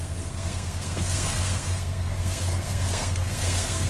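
Steady low hum heard from inside a stopped car's cabin, with a faint rushing noise that swells and fades in the middle.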